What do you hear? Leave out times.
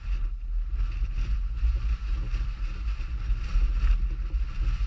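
Wind buffeting an exposed microphone.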